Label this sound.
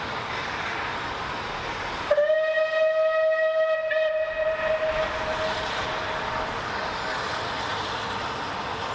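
steam whistle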